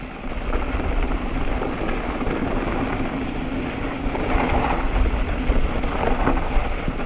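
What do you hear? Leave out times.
Specialized Turbo Levo electric mountain bike rolling down a loose, rocky dirt road.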